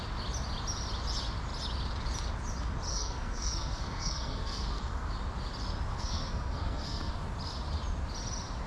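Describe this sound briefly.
Small songbirds chirping and singing in the trees, many short calls in quick succession, over a steady low rumble.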